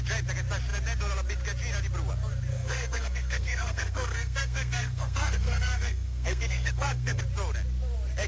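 A man's voice speaking Italian over a telephone line, giving orders in a recorded phone call between the Italian Coast Guard and the captain of the sinking ship, with a steady low hum underneath.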